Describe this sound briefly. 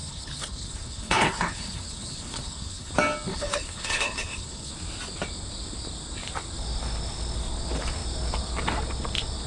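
Insects chirping in a steady high trill, with irregular knocks and clatter.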